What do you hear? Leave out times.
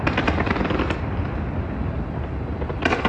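Fireworks going off in rapid strings of sharp cracks, in three dense volleys with a single bang between the first two, over a steady low rumble.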